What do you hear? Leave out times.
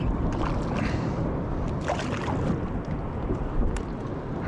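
Steady wind on the microphone and sea water around a small boat, with a few faint clicks and knocks scattered through.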